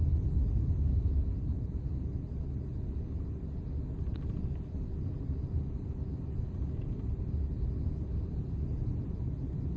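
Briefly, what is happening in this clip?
Steady low rumble of a car driving on a paved road, tyre and engine noise heard from inside the cabin.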